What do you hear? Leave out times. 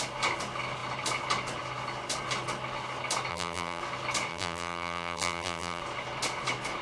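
Workshop line-shaft belt drive running, with an electric motor driving shafting and flat belts to the machines. It makes a steady mechanical hum with frequent sharp clicks over it, starting abruptly at the outset.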